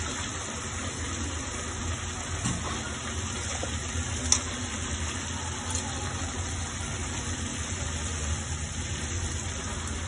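Pan of small-fish and vegetable curry simmering on the stove: a steady low hum with faint bubbling, and a couple of light clicks about two and a half and four and a half seconds in.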